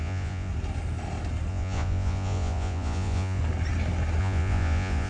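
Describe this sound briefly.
Wrecker tow truck's engine running as it drives past, growing louder.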